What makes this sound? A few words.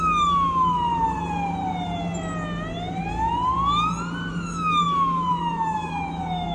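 ambulance siren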